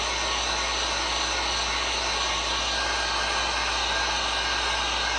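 Electric heat gun running steadily, a constant rushing blow of hot air with a low hum underneath, passed over freshly poured epoxy resin to bring up and pop air bubbles.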